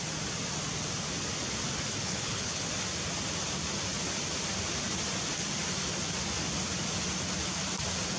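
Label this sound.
background noise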